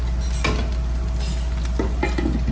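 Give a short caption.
Banh xeo crepe frying in a pan, with faint sizzling under a steady low hum.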